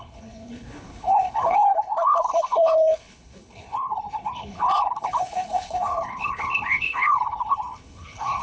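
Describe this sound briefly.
Bangkok-strain perkutut (zebra doves) cooing.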